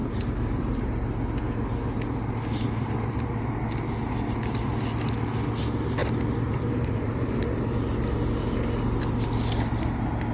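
Steady low hum and rumble of distant traffic-like background noise, with scattered faint clicks and rattles from a bicycle being walked along a paved path.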